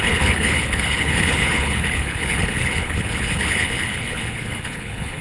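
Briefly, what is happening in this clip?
Small motor scooter engine running at full throttle under heavy wind rush on the microphone.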